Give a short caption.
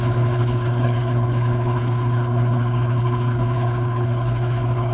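Intertherm mobile home gas furnace running with its burner lit.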